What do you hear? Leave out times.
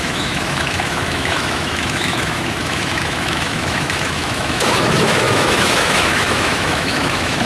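Steady wash of running water in a polar bear's pool enclosure.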